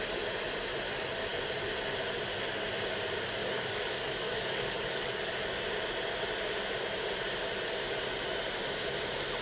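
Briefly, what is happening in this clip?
Steady, even hiss, with no distinct calls, knocks or voices in it.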